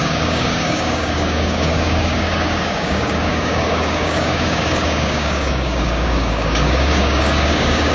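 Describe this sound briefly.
Sonalika DI 60 tractor's diesel engine running hard under load, its low note swelling and easing several times as the stuck tractor and loaded trailer strain to pull out of soft ground.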